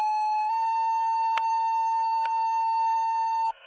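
Two-tone sequential fire dispatch paging tones over a radio: a steady tone for about a second, then a slightly higher tone held about three seconds. A burst of radio static comes right after the tones cut off.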